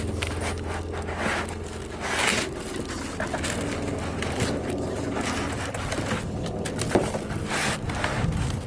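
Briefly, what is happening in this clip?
Plastic wrapping crinkling and cardboard packaging scraping and rustling as a heavy boxed stove is unpacked, with irregular handling knocks.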